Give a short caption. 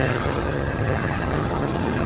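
KTM RC390's single-cylinder engine running while riding at speed.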